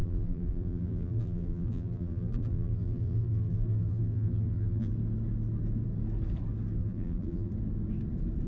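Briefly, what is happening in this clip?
Inside the cabin of an Airbus A330-203 slowing after landing: a steady low rumble from the GE CF6-80E1A3 engines and the wheels rolling on the runway.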